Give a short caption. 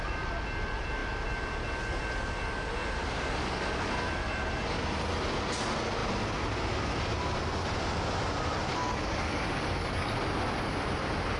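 Freight train rumbling through a grade crossing while the crossing bells ring steadily.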